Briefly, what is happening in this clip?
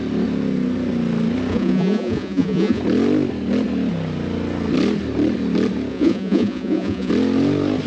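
ATV engine revving up and down over and over under hard riding.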